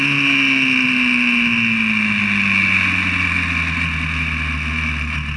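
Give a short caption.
Single-cylinder engine of a YCF 125cc four-stroke pit bike running under way, recorded on the bike itself.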